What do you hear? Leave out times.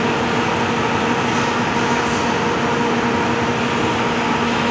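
Steady mechanical drone with a constant low hum, with a few short clicks and rattles scattered through it.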